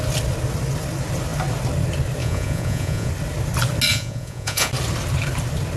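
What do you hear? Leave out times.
Cookware clatter while blanching soybean sprouts and spinach.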